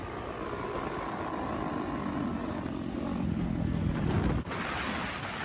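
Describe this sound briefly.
Kawasaki dirt bike engine running under throttle during a wheelie, its revs rising and falling several times.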